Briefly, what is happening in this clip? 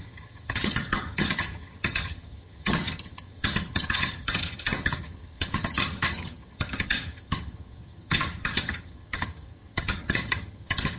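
Woven hand fan flapped rapidly to fan the charcoal of a corn-roasting brazier: a fast, uneven clatter of clicks and swishes in clusters, without a break.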